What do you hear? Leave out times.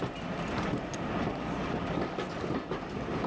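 Teak-bodied vintage passenger coaches rolling past at a steady speed. Their steel wheels make a continuous rumble, with many sharp clicks and knocks from the track.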